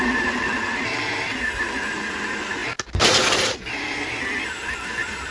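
Proxxon MF70 mini milling machine running, its end mill cutting an aluminium plate as the table is fed by hand: a steady whine with harsh cutting noise. The sound drops out for an instant about three seconds in, then a louder, harsher burst of cutting lasts under a second.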